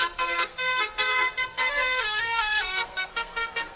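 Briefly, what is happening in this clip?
Telolet horn on a tour bus, a multi-trumpet air horn, playing a quick tune of short, changing notes with a few brief breaks.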